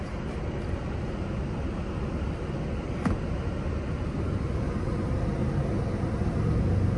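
Steady road and engine noise inside the cabin of a moving 15-passenger van, with a single short click about three seconds in.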